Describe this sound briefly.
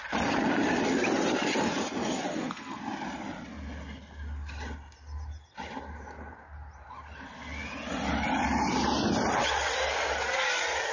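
Large-scale off-road RC cars running on a dirt track: motors whining and revving, loudest in three passing rushes.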